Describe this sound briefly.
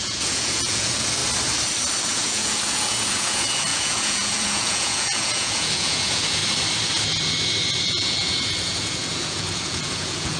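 Steady hiss with faint thin high whines from Z-scale model trains running on the layout.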